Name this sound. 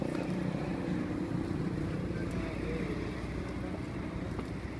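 engine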